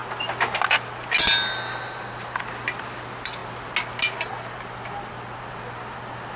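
Metal clinks and taps from hand tools and a thin aluminium bracket being handled, with one louder ringing clank about one and a half seconds in, followed by a few lighter clicks.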